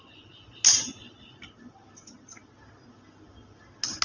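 Scissors snipping through disposable plastic spoons: sharp plastic snips, a strong one about half a second in and two close together near the end, with small ticks between.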